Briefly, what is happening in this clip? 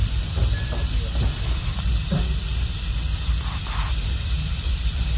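Electric welding arc on a pipe, a steady hiss with scattered short crackles and pops.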